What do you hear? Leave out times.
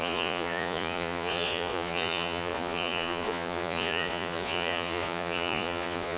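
Stream flowing steadily over rocks.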